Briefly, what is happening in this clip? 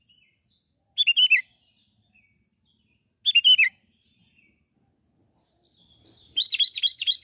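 Sooty-headed bulbul calling.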